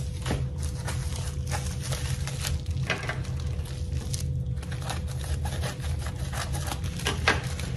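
Paper and thin plastic wrapping crinkling and rustling as small packets are unwrapped by hand, in irregular short crackles, over a steady low hum.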